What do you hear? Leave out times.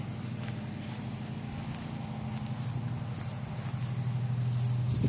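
Steady high-pitched insect trilling from the yard over a low steady hum.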